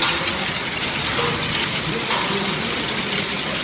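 Hailstorm: heavy rain and hail beating on clay tile roofs, a dense steady hiss with a few sharper knocks.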